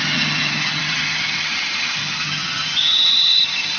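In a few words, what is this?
crowd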